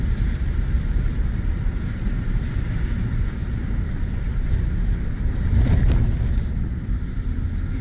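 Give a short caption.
Ford F-150 pickup driving on a dirt road, heard from inside the cab: a steady low rumble of engine and tyres on the dirt.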